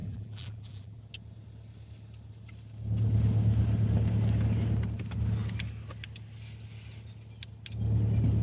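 Low hum of a car's engine heard inside the cabin. It drops away about a second in and swells back up twice, at about three seconds and near the end.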